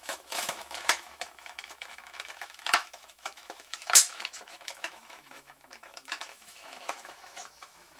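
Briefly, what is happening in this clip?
Toy packaging being pried open by hand: the clear plastic blister and cardboard card crackle, click and snap in a quick irregular run, with a few sharper snaps.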